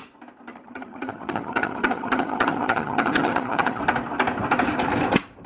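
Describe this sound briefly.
Recently rebuilt Galloway 2 1/4 hp single-cylinder hit-and-miss engine running on its own.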